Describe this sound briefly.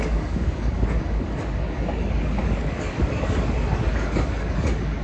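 V/Line loco-hauled passenger carriages rolling past as the train departs, a steady rumble with irregular sharp clicks from the steel wheels over rail joints and points.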